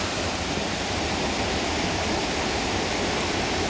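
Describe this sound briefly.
Alpine mountain torrent rushing down a waterfall and through a narrow rocky gorge: a dense, steady rush of white water.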